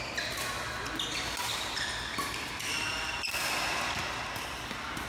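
Badminton doubles rally: rackets striking the shuttlecock with sharp cracks, several hits, the loudest a little past halfway. Court shoes squeak briefly on the court mat between the hits.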